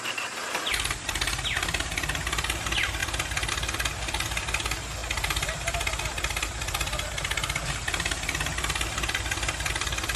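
A tractor engine starts about half a second in and runs steadily with a low, fast, even beat.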